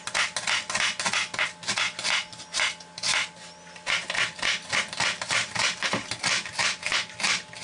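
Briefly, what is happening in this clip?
Chef's knife cutting on a cutting board.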